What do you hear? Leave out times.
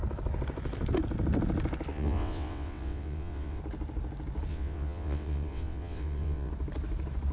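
Steady low rumble with scattered knocks.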